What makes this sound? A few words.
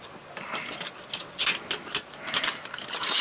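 aluminium foil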